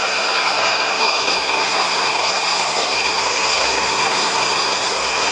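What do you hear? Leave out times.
Washington Metro subway train rolling slowly along an underground platform and slowing almost to a stop, a steady rumble with a high whine that slowly falls in pitch.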